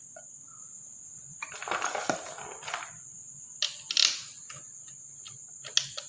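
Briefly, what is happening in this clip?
Clicks, clinks and knocks of small metal and plastic parts being handled as a power sprayer's pump head is fitted back onto its engine.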